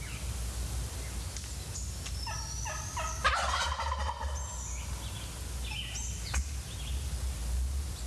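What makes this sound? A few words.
turkey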